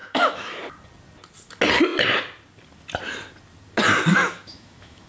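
A man coughing in several separate bursts, spaced about a second or more apart.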